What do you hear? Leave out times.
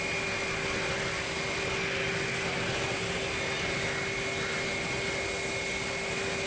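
Boeing 777's twin turbofan engines at takeoff thrust: a steady loud roar carrying a constant high whine, through the takeoff roll, liftoff and climb-out.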